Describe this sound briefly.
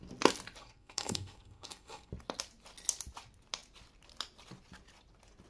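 Clear glitter slime with small beads and charms mixed in, being stretched, squeezed and folded by hand, crackling and popping wetly.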